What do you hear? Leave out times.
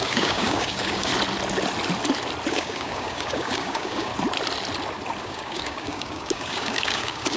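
Small waves lapping and splashing against a concrete shoreline, a continuous wash of water broken by many small irregular slaps.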